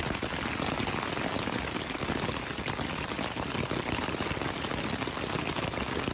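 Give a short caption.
Rain drumming on a tent's fabric, heard from inside the tent.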